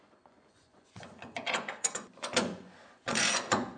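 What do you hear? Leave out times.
Socket ratchet wrench clicking in short strokes as it tightens the rear leaf-spring shackle nuts on a Ford Bronco, about seven bursts with brief pauses between them.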